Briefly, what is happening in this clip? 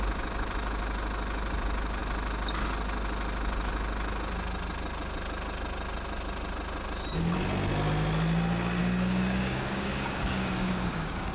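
Engine running steadily with a low rumble.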